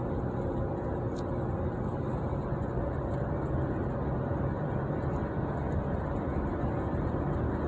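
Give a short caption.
Steady road and engine noise inside a moving car's cabin: an even low rumble.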